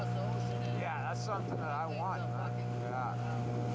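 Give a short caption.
Small boat's motor running at a steady, unchanging drone while the boat is under way, with the wash of water and wind underneath.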